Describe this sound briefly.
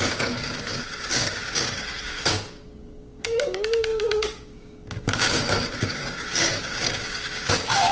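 Toy mini Jumbo Slot slot machine spinning.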